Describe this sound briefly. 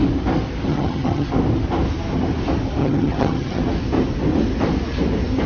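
The paddle steamer Waverley's three-cylinder diagonal triple-expansion steam engine running under way, a loud, steady, rhythmic mechanical clatter of its cranks and rods over a low rumble.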